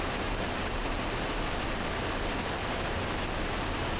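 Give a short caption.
Heavy rain falling steadily: a dense, even hiss of drops on hard, wet surfaces, with a few sharper drop taps.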